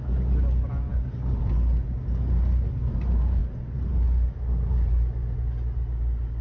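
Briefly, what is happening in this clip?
Steady low rumble of engine and road noise inside a passenger van's cabin while it drives at speed.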